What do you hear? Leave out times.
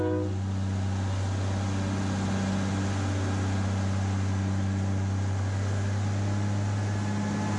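GE 80-ton diesel-electric switcher running along the track with a steady low engine drone.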